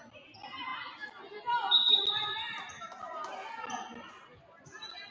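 Players' and spectators' voices calling and cheering in an echoing gymnasium, loudest about one and a half seconds in, with a volleyball bouncing on the court floor.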